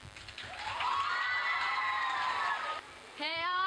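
A crowd of schoolchildren shouting together in one long, drawn-out slogan call that rises and then falls away. A girl's voice starts speaking near the end.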